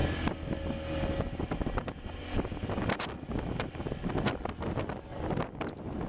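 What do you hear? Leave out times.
Strong wind buffeting the microphone on a small open boat in choppy water, over a steady rush of water, with frequent sharp knocks and slaps scattered throughout.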